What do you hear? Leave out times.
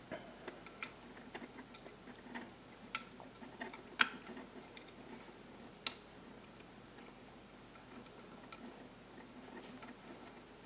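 Scattered small clicks and taps of wire spade connectors and the speaker's plastic frame being handled as the connectors are pushed onto the replacement subwoofer's terminals.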